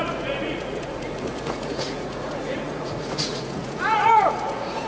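Boxing arena crowd murmuring, with light knocks and scuffs from the ring. A short pitched call rises out of the crowd just before half a second in, and a louder, high-pitched shout with a rise and fall comes about three-quarters of the way through.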